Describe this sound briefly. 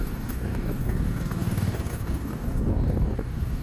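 Steady low rumble of a vehicle travelling over a broken, potholed gravel road, with frequent knocks and rattles from the bumps.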